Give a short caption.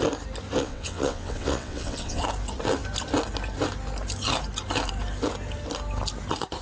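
Close-miked eating of frozen fruit pieces bitten from an ice-cube tray: a steady run of crisp crunches and chewing, bite after bite.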